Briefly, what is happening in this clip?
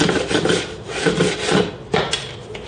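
Hand block plane shaving a thin wooden strip: three spells of quick scraping strokes with pauses between them, and a few sharp knocks of wood on the bench.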